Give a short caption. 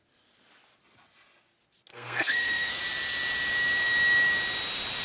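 Bosch plunge router with a half-inch flush trim bit: a few knocks and rustles as it is handled.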